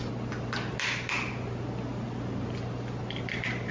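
An egg knocked twice against a glass mixing bowl about a second in, then a few small crackles near the end as the shell is pulled open over the bowl. A steady low hum underneath.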